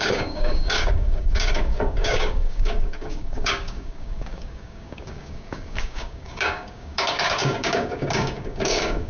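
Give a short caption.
Hand ratchet wrench clicking in several quick runs, with short pauses between, as the rear bumper bolts are tightened.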